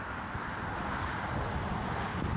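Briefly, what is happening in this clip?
Steady noise of a twin-engine jet airliner's turbofan engines at high power, mixed with gusty wind buffeting the microphone.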